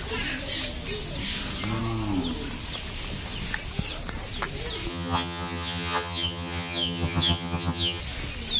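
Domestic chickens clucking, with a run of short, high, falling chirps repeating about twice a second through the second half. A few sharp clicks come near the end.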